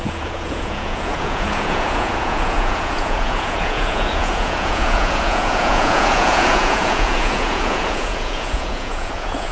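Small surf washing onto a sandy beach and around the legs of someone wading into shallow sea, the wash swelling louder midway and easing off near the end, over a steady low rumble.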